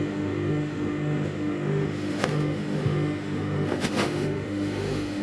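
Candy front-loading washing machine's motor humming steadily as it turns a drum of waterlogged bedding in the interim spin, struggling to get up to spin speed. Three sharp clicks come in the second half, with a brief hiss of sloshing water near the end.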